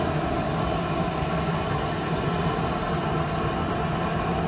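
Automatic box-making machinery running: a steady hum with noise over it, without distinct strokes or clicks.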